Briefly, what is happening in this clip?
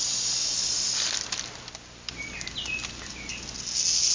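Western diamondback rattlesnake buzzing its tail rattle, a steady high hiss that is its warning to someone standing too close.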